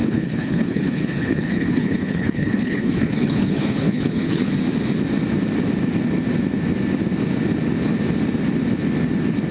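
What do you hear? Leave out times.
The twin engines and propellers of a radio-controlled Grand Cruiser plane in steady cruising flight, heard from an onboard camera as a continuous low drone mixed with rushing air.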